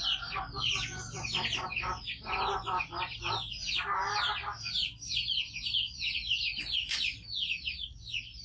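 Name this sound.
bird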